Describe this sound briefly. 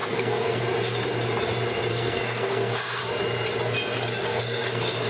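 A GAI wine bottling line running: a steady mechanical hum from the filler and capsuling machinery.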